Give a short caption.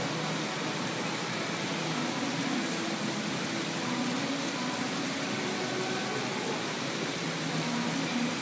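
Steady hiss and splash of small fountain jets spraying and falling back into the pool, with faint steady tones underneath.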